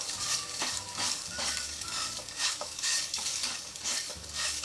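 Fingers patting and pressing soft thalipeeth dough flat on a non-stick tawa: a run of soft, irregular dabs and rubs against the pan, over a faint steady hiss.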